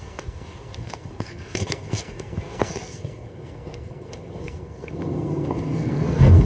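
Scattered small clicks and knocks, with a sharp click about two and a half seconds in, then a low rumble that swells and peaks in a thump near the end.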